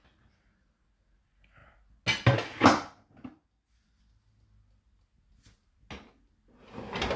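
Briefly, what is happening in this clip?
Plates and a stainless steel pan clattering against each other and the wire rack of a dishwasher as they are handled.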